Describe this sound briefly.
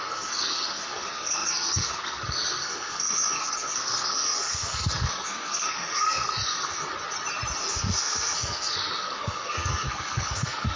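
Forest ambience: many small birds calling in short, quick chirps throughout, over a steady high hum.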